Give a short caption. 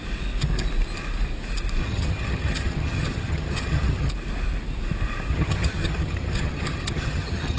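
Riding noise from a mountain bike rolling over cracked asphalt: a steady low rumble of wind buffeting the camera microphone and tyre noise, with scattered small clicks and rattles from the bike.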